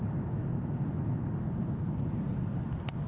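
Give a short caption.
Steady low rumble of an E7 series Shinkansen train running at speed, heard inside the passenger cabin.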